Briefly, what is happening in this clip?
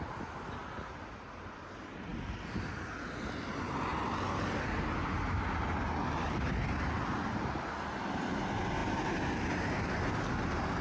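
City road traffic: vehicles passing one after another, each swelling and fading away.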